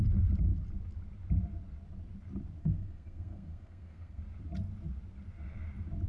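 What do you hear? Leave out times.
Handling noise aboard a plastic fishing kayak: a low, uneven rumble with scattered knocks and bumps as a caught triggerfish, the rod and gear are handled.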